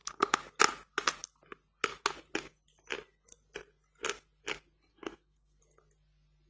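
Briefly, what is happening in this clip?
Dry crunching and snapping of hard 'Badger' chalk.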